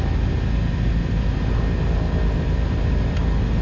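Piper Aerostar 700's twin piston engines and propellers running steadily on the ground after landing, heard inside the cockpit as an even drone.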